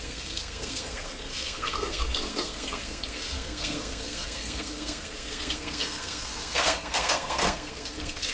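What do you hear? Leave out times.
Water running from a tap into a sink.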